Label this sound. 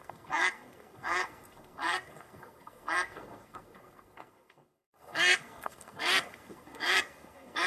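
duck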